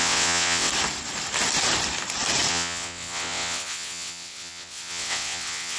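Dry corn stalks and their papery leaves rustling and crackling as they are gathered up by hand and stacked, with a few sharper snaps among the rustle.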